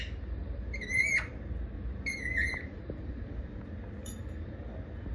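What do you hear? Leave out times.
Rose-ringed parakeet giving short, high calls.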